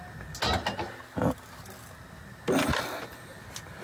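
A few sharp clicks and knocks with brief rustling, as of small objects being handled: one about half a second in, a short one near a second and a half, and another near three seconds.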